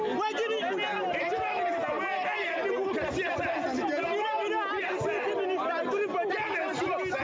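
Speech: a man talking loudly into a bunch of microphones, with other voices chattering around him.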